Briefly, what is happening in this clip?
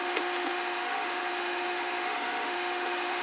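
Steady background hum with a faint hiss, with a few faint clicks now and then.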